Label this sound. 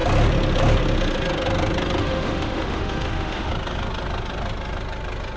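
tractor engine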